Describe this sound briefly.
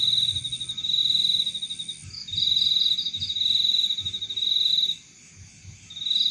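Crickets chirping.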